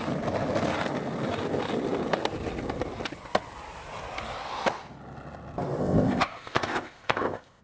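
Skateboard wheels rolling on concrete and the board scraping along a concrete ledge, with a few sharp clacks. About five and a half seconds in come a louder run of scraping and several hard clacks of the board hitting concrete. It goes quiet near the end.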